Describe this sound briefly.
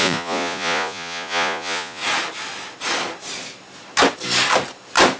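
A computer keyboard being pounded and scraped, heard as a loud, irregular string of knocks and rasping clatter through heavily filtered, pitch-shifted audio.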